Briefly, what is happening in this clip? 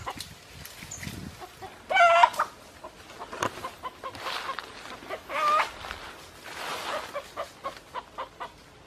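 Wild chicken clucking and squawking: a few separate calls early on.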